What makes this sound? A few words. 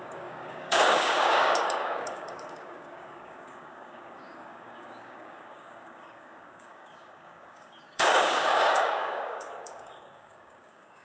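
pistol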